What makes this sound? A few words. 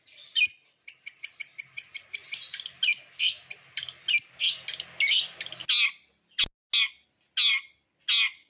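shrike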